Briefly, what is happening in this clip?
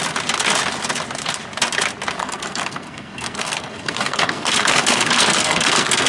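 Hail and heavy rain pelting down: a dense clatter of many small hits over a steady rushing noise.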